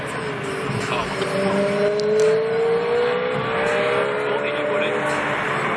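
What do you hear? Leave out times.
BMW M3 E92's V8 with a custom exhaust accelerating hard.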